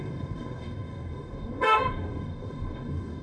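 A single short vehicle horn toot about halfway through, over a steady low rumble of street traffic.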